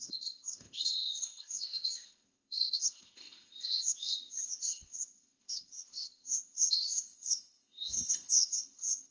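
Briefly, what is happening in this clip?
Hungry canary nestling begging for food: runs of rapid, high, insistent chirps as the adult feeds it, with wing flutters and a couple of soft knocks.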